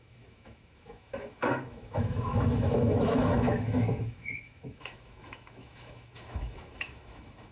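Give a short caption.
A sharp knock.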